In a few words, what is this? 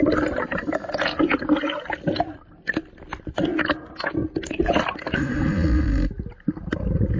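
speargun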